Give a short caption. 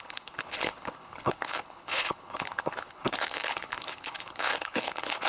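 Foil wrapper of a Pokémon trading-card booster pack being crinkled and torn open by hand.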